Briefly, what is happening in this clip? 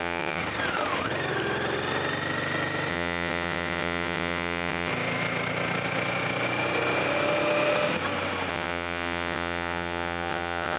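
Motorcycle engine heard on board while riding, its pitch rising and falling several times as the rider speeds up and slows.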